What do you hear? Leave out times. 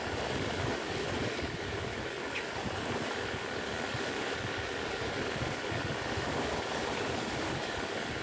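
Strong sea wind buffeting the microphone in irregular gusts, over waves on rough water.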